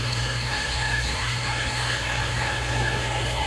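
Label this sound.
linear actuator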